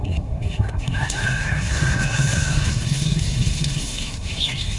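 Open-field ambience with a steady low wind rumble on the microphone, birds calling faintly, and two sharp high chirps near the end.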